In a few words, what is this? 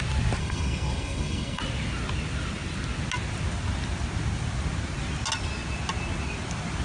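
knocks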